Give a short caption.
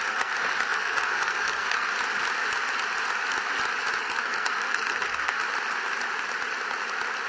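A large audience applauding steadily.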